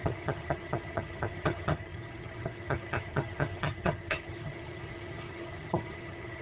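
Wooden mallet tapping a metal leather-stamping tool into damp leather: a quick run of about ten taps, a short pause, then about seven more, and one last single tap near the end.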